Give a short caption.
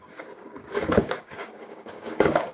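Cardboard product box being handled and opened: its seal sticker picked and torn.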